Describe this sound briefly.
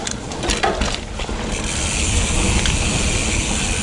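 Steel hardtail mountain bike rolling along a dirt trail: tyre noise and wind rushing over the camera microphone.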